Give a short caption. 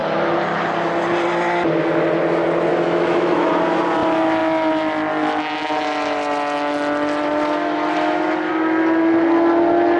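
Racing car engines at high revs as cars lap the circuit, a BMW M3 and a Dodge Viper among them. The pitch climbs and drops with throttle and gear changes. The sound breaks off abruptly several times as one pass gives way to the next.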